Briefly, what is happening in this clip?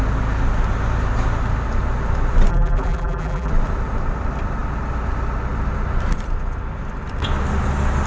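Truck diesel engine running with a steady low rumble, heard from inside the cab while driving.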